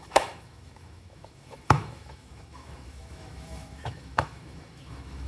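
Small plastic snap-lid box being handled and set down: four sharp plastic clicks and knocks, the loudest about one and a half seconds in, over low handling rustle.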